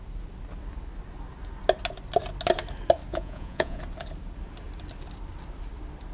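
A quick cluster of light clicks and taps from plastic cups and a stir stick being handled, with a few sharper knocks, between about two and four seconds in.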